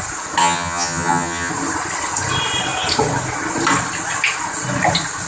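Hot oil sizzling steadily as rice-flour and jackfruit pitha deep-fry in a pan, with scattered crackles and a few sharper clicks, the sharpest nearly four seconds in.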